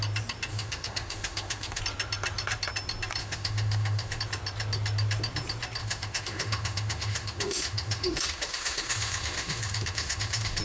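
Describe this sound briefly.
Antique 30-hour longcase clock movement running, its escapement ticking in a quick, even run.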